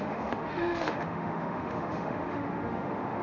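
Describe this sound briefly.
Steady hiss of food cooking in a pan on a camp stove, with a few light clicks of a utensil against the pan.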